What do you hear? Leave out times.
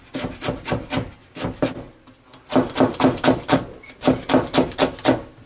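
Chef's knife chopping vegetables on a plastic cutting board: rapid runs of sharp strokes with short pauses between runs.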